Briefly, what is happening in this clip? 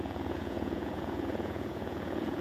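Helicopter hovering low overhead, its rotor beating in a steady, loud, fast pulse.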